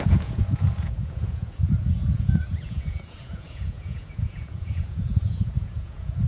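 Insects chirring steadily at a high pitch, over a fluctuating low rumble.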